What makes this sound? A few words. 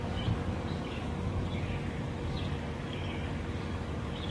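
bird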